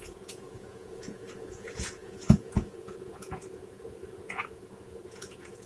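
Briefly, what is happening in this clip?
A person eating with a fork.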